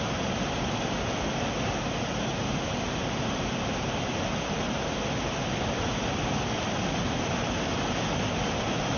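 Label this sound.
alarm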